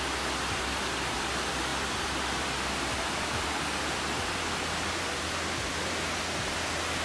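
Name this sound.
waterfall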